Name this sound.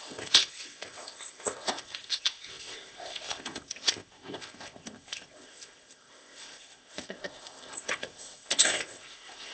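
tools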